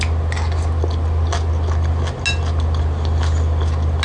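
Wooden spoon knocking against a ceramic bowl: a few light clicks and two sharper clinks, the louder one about halfway through with a brief ring.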